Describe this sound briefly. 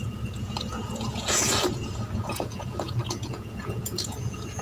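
Fingers mixing and squeezing cooked rice with curry gravy on a steel plate.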